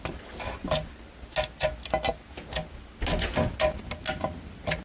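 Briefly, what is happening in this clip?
Small screwdriver tightening the screws of a laptop CPU heatsink: scattered light clicks and ticks of metal on metal, with a few sharper clicks.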